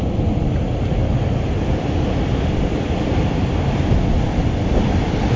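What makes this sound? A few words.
wind and surf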